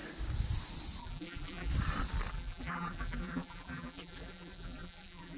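Steady, shrill insect chorus droning without a break.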